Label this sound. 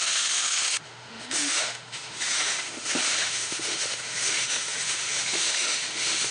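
pouring grit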